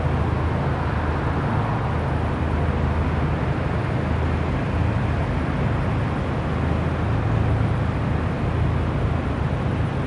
Berlin, Leibzigerstrasse, Deutschland - Stadtambi, Mitternacht
Auf dem Balkon. 23. Stockwerk.